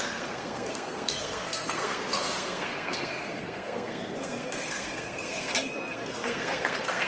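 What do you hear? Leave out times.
Echoing fencing-hall din: épée blades clinking and ringing in short, irregular strikes from bouts on several pistes.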